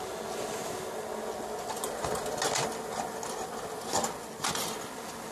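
Pot of water on a homemade wax gasification stove coming to the boil: a steady, buzzing simmer over the stove's blue flame, short of a rolling boil. A few sharp ticks come in the second half.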